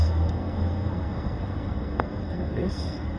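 Small clicks of a plastic retaining clip being worked onto the coolant drain plug of a Toyota hybrid's engine water pump, the sharpest click near the end as it seats, over a low steady hum.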